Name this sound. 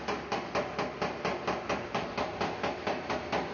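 hammer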